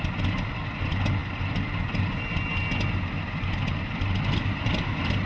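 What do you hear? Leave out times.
Tank engine and tracks running loudly as the tank drives across dirt.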